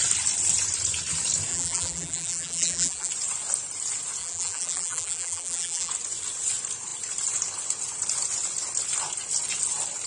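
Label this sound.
water tap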